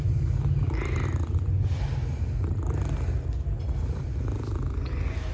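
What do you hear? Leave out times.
A tortoiseshell cat purring steadily, a low continuous rumble, while being scratched under the chin.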